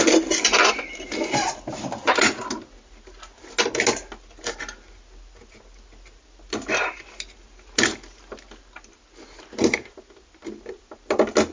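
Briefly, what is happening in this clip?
Scattered light clicks, taps and scrapes of hard plastic and metal being handled: a screwdriver working at the plastic end cap of a laser-printer fuser's heating-element holder.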